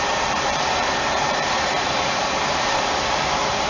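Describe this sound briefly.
Spray tan machine's turbine blower running steadily as the tanning solution is sprayed, a continuous whooshing hiss with a faint steady whine.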